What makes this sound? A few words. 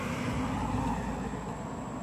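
engine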